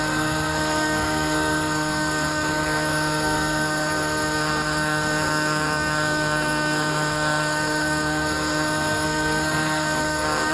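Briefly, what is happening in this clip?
Electric motor and propeller of a small FPV flying wing heard from on board, a steady hum over wind rush.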